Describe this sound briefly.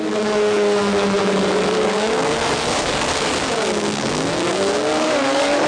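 Drag race car engines at full throttle, loud, the pitch climbing and dropping back repeatedly. Two loud passes.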